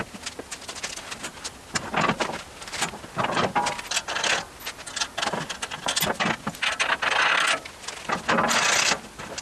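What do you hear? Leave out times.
Steel truss-beam parts being handled and fitted by hand: irregular metallic clinks, knocks and scrapes of steel rods and plates.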